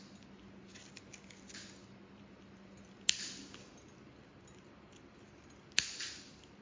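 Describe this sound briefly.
Steel toenail nippers clipping a thick, crumbling toenail.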